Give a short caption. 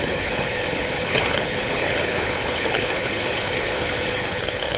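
Buell 1125R's V-twin engine running at road speed under wind and road noise, heard from a camera mounted on the moving bike.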